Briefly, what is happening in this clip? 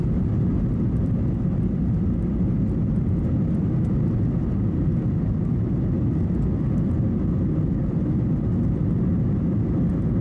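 Airliner cabin noise during the landing rollout of an Airbus A320, heard over the wing.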